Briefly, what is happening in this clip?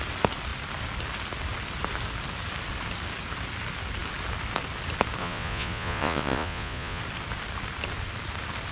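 Steady monsoon rain falling, a constant hiss with many sharp individual drop hits close by.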